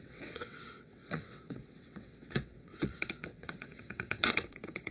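Hard plastic parts of a large miniature being handled and pushed together: soft rustling at first, then a quickening run of sharp clicks and taps in the second half as a piece is seated.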